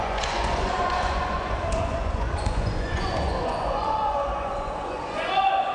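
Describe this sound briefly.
A basketball bouncing on an indoor court during a game, with players' and spectators' voices echoing through the sports hall.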